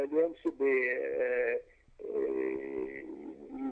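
A voice speaking in a radio broadcast recording, with long drawn-out vowels.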